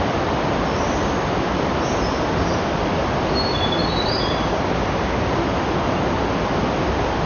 馬璘窟, Puli, Taiwan - Birds
Birds
Zoon H2n (XY+MZ) (2015/09/08 005), CHEN, SHENG-WEN, 陳聖文